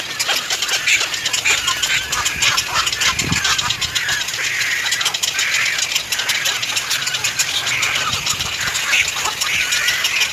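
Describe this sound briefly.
Black-crowned night herons calling: many harsh, duck-like squawks overlapping.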